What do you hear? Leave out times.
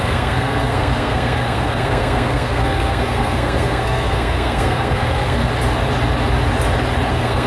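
Engine of a rear-loading garbage truck running with a steady low rumble as the truck manoeuvres.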